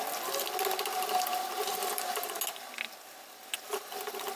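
Wire whisk beating flour into a thick batter in a glass bowl, its wires ticking and clinking rapidly against the glass, with one sharp clink a little over halfway through and a brief lull after it.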